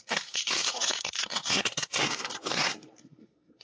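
Hockey trading cards being flipped through and shuffled by hand, a quick run of rustles and card-on-card slaps that dies away after about three seconds.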